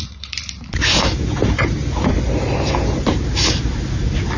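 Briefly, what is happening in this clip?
A dog knocks a plastic wobble toy across a wood floor, making a string of irregular knocks and rattles.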